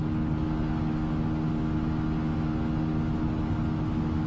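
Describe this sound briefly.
Wind rushing over the camera mic at highway speed.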